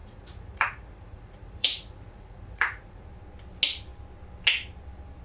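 African grey parrot making six sharp clicks, about one a second, alternating between a higher and a lower pitch like a ticking clock.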